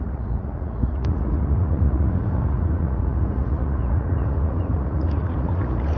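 Water gurgling around a kayak as it is paddled, over a steady low rumble, with a few sharp clicks near the end.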